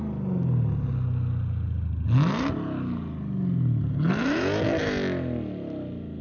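2014 Dodge Challenger SRT8 392's 6.4-litre HEMI V8 idling and free-revving twice: a short blip about two seconds in, then a longer rev about a second and a half later, each dropping back to idle.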